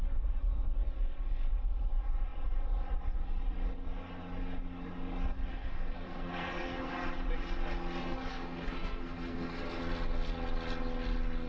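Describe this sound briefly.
Boeing 787-9's jet engines during a high-speed taxi test run. A deep rumble runs throughout.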